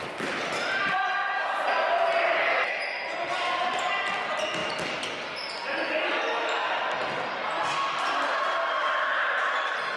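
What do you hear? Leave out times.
Futsal ball being kicked and bouncing on a sports-hall floor, a string of sharp knocks that echo in the hall, over constant shouting and chatter from players and spectators.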